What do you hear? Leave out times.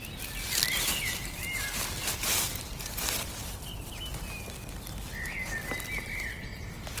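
Dry leaf litter and twigs rustling and crackling in several short bursts as a porcini is picked by hand from the forest floor, with small birds chirping on and off.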